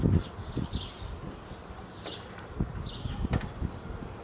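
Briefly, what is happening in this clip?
Outdoor street ambience: birds chirping on and off.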